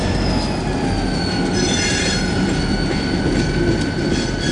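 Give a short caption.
EMD SD40-2 diesel locomotives with V16 two-stroke engines rolling slowly past in a string, their engines rumbling steadily.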